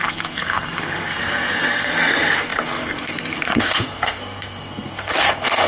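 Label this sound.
pouring liquid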